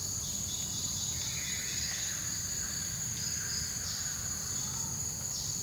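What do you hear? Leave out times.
Tropical forest ambience: a steady, high-pitched insect drone throughout, with scattered short falling chirps over a low steady rumble.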